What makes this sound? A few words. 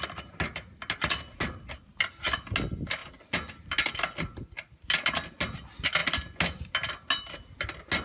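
spanner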